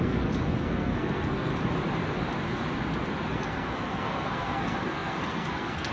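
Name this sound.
ambient noise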